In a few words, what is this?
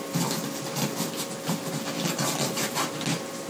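cat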